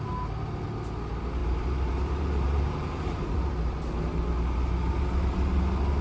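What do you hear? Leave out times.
Transbus Trident double-decker bus running under way, heard from inside the lower deck: a steady low engine and drivetrain sound with pitch glides as it changes speed.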